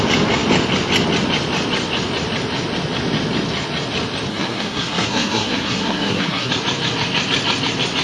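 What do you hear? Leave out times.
An empty rake of ICF passenger coaches behind a WDM-3A diesel locomotive rolling past: a steady rumble with a rapid, even clickety-clack of wheels over rail joints.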